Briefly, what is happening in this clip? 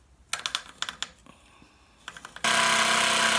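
A few clicks and knocks.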